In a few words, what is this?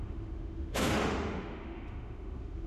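gunshot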